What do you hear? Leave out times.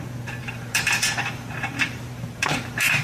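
A steel bolt clicking and scraping against the bench's square steel upright tube as it is worked into a bolt hole that won't line up. It comes in a few short clusters of metallic clicks.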